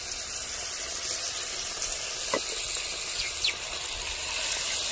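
Thin spiced tomato gravy boiling in a wok, giving a steady bubbling hiss as fried brinjal pieces are tipped into it.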